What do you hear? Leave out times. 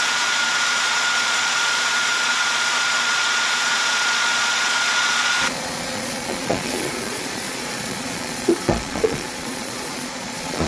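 Yellow wet/dry canister vacuum cleaner running steadily with a high whine over its airflow noise.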